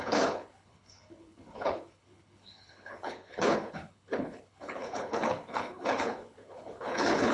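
Rummaging through a cardboard shoebox full of fidget spinners: a string of short scrapes, rustles and knocks as the spinners shift against the cardboard and each other, with a dull thump near the end.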